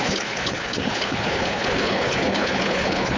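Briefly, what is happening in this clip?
Steady rolling noise of a wheeled dog trailer being towed along a paved road.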